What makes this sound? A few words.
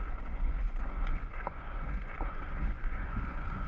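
wind and tyres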